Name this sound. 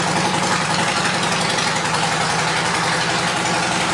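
motorcycle engine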